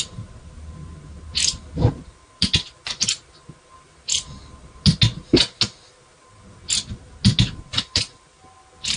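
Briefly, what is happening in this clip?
Torque wrench and socket working the cylinder head bolts of a Mercury 500 outboard powerhead: irregular sharp clicks and metallic clinks in small clusters, with short quiet gaps as the wrench moves from bolt to bolt. This is the final torque pass on the head bolts, set to 105 inch-lbs.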